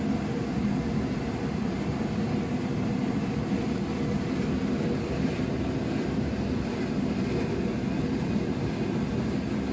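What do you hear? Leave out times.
A fan or motor running continuously with a steady low drone and a few faint constant tones, unchanging throughout.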